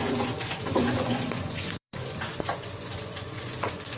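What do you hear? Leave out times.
Hot oil sizzling in a wok while fried galangal crumbs are scooped out and drained in a metal wire strainer, with frequent light clicks and scrapes of a metal ladle against the strainer.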